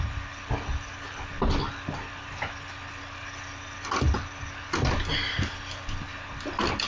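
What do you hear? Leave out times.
Handling and knocking noises.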